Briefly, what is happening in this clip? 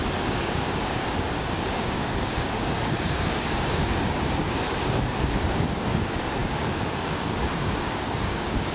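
Ocean surf breaking and washing in without a break, with gusty wind buffeting the microphone.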